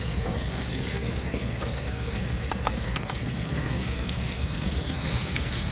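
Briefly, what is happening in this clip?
Meat and chicken skewers sizzling on a grill over open flames, a steady hiss, as herb sauce is spooned over them.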